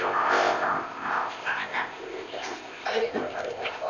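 Indistinct voices of people talking in a small room, loudest about half a second in.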